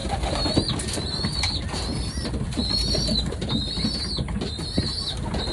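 Pigeons in a loft cooing softly, with a high, thin call repeated about every three-quarters of a second.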